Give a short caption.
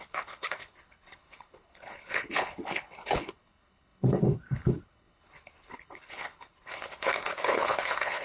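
Steel scissors snipping through a plastic bubble mailer in short, scattered cuts.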